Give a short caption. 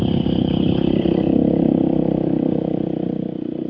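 Off-road motorcycle engine running on a dirt trail under changing throttle, its note dipping and picking up again several times.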